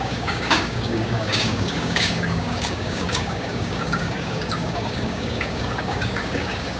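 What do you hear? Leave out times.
Water trickling and dripping in a large aquarium, over a steady low hum and scattered faint clicks.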